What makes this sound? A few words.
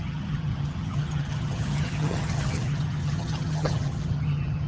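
water splashing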